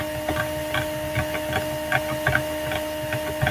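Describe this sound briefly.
Computer mouse scroll wheel clicking irregularly, in quick runs of a few clicks, over a steady electrical hum.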